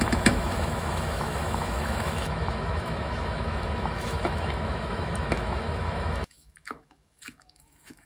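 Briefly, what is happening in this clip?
Steady hiss and hum of cooking at a gas stove while a wooden spatula stirs a pot of thick curry, with a few light knocks.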